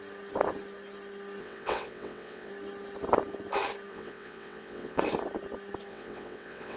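Sewing machine stitching in short, irregular runs over a steady hum, with fabric rustling as a gathered ruffle is fed under the presser foot.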